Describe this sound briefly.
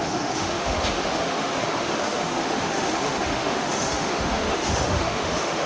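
Steady rush of a shallow mountain stream running over rocks, with low wind rumble on the microphone. Brief high chirps come a few times.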